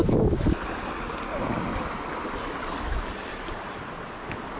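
Steady rush of a river, with wind gusts buffeting the microphone near the start and again about three seconds in.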